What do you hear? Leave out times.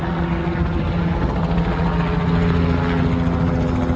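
Police helicopter flying overhead.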